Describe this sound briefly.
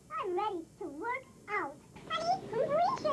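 Sped-up, high-pitched chipmunk voices talking in short, gliding phrases.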